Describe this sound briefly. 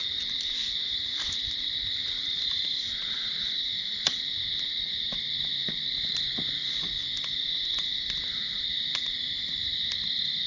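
Steady night chorus of crickets, a continuous shrill trill at two pitches, with scattered small snaps and crackles from pine needles and twigs catching as a campfire is lit.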